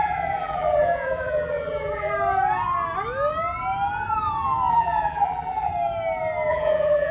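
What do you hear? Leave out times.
Several ambulance sirens wailing at once, out of step with one another, each slowly rising and falling in pitch, over the low running of the vans' engines.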